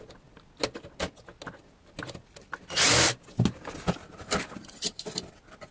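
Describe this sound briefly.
Plastic housing of a mini inverter welding machine being handled and pulled apart: scattered clicks, taps and knocks.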